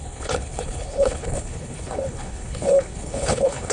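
Cello Kleeno spin mop's microfiber head pushed over wet ceramic floor tiles to soak up rainwater, giving short, irregular squeaks with a few sharp knocks in between.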